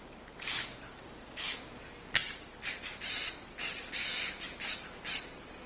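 Plastic gears of a battery-powered Lego Technic truck, driven in short bursts and giving about ten brief creaking, grinding spurts, with one sharp click about two seconds in.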